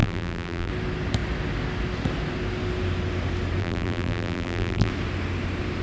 Raglan St, Waterloo NSW, Australia - Basketball
Basketball on Raglan Street. Recorded with a Zoom pro mic.
New South Wales, Australia, 10 July, ~19:00